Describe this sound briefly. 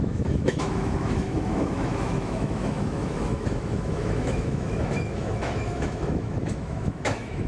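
Passenger train coach rolling along the track, heard from the side of the moving coach.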